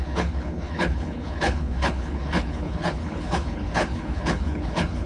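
Inkjet printer printing: regular sharp clicks from the print head carriage about twice a second, over a low steady hum.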